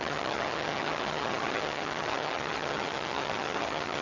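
Steady rain falling on a fabric gazebo canopy and the wet garden around it, an even hiss that holds level throughout.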